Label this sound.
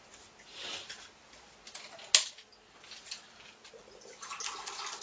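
pouring water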